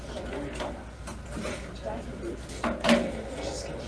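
Classroom room sound: a low, indistinct murmur of voices with a few faint clicks, and one sharper knock about three seconds in.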